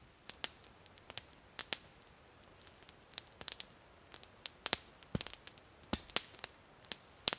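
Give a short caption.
Small wood campfire of split logs and feather-stick shavings crackling as it catches.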